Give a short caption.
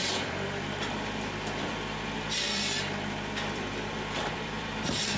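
Massey Ferguson 1020 tractor engine running steadily, driving a Hakki Pilke OH60 firewood processor.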